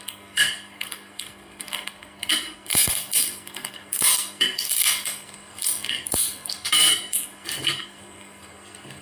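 Crab shells cracking and snapping as crab legs are broken apart by hand, with cutlery clinking against a plate: a run of irregular sharp clicks and cracks, over a faint steady hum.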